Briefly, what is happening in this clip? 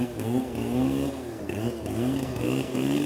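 Steady hiss of rain.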